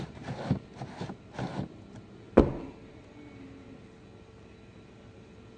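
Soft handling noises on a homemade cardboard combination lock and one sharp knock about two and a half seconds in, then a quiet room.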